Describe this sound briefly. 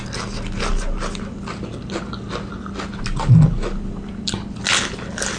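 A person chewing a mouthful of fresh lettuce leaf and steamed apple snail meat close to the microphone, with irregular crisp crunches throughout, coming thickest in a few clusters.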